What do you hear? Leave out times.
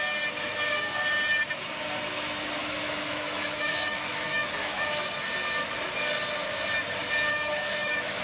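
SDC-1200-4-4 multi-spindle CNC mortising machine cutting mortises: router spindles whine steadily while their end-mill bits rasp through wooden beams.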